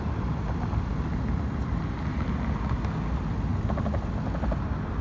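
Steady low rumble of road traffic at a wide city intersection.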